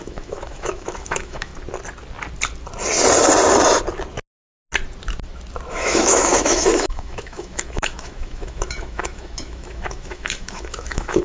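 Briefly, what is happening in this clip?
Close-miked eating of spicy chewy bibim noodles: steady chewing and biting with many small wet mouth clicks, broken by a few louder slurps of noodles.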